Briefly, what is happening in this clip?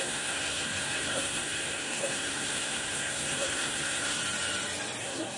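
Band saw running steadily while its blade rips a thin slab off the side of a log pushed through on a sled.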